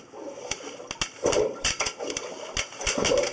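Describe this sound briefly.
Irregular clicks, knocks and rattles as a sewer inspection camera's push cable is fed into and pulled back along a clay sewer line, the camera head running into an obstruction.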